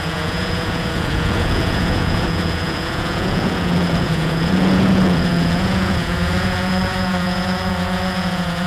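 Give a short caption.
Small drone's electric motors and propellers, heard from its onboard camera: a loud, steady buzz whose pitch shifts up and down as the aircraft manoeuvres.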